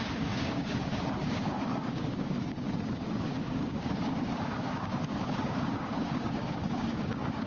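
Wind buffeting the microphone: a steady, deep rushing noise with no break.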